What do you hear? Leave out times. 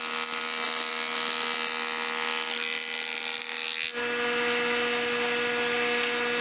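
Electric combination woodworking machine running, its side spindle cutter spinning as wood is fed into it, with a steady whine. The sound changes abruptly a few times.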